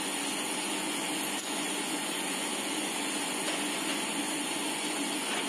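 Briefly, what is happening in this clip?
Factory machinery running with a steady hum and a low tone.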